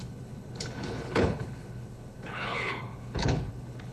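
Handling sounds from a GE dishwasher: a sharp knock from the wire dish rack about one and a half seconds in, a short swish, then a thunk near the end as the dishwasher door is shut.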